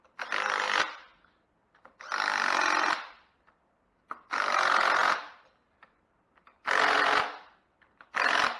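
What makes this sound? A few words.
power driver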